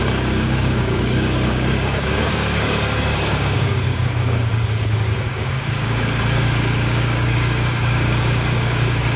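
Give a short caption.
ATV engine running steadily under way, with a low, even drone.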